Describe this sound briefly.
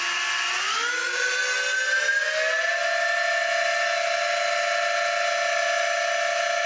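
The brushed motors of a Syma X8 quadcopter, propellers off, running on the bench with a steady high whine of several close pitches.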